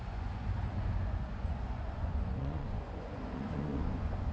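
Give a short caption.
City street traffic: vehicle engines running in a steady low rumble.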